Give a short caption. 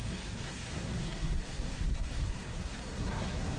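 Heavy rain falling steadily on a street.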